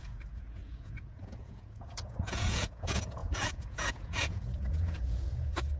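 A cordless drill/driver runs in a few short bursts, driving screws through a speaker adapter ring into a car door, mixed with knocks and scrapes from handling the ring. A single sharp click comes near the end, over a steady low rumble.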